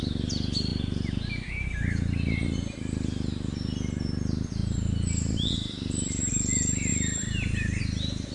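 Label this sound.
cat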